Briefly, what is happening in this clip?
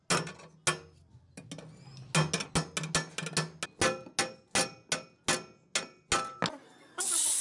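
Steel hammer striking steel bicycle frame tube ends in a series of ringing metallic blows.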